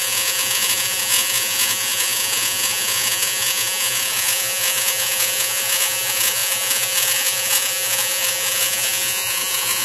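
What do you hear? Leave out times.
Electric drill running steadily at constant speed with a steady whine, spinning a small blank while a hand file rubs against it to shape it.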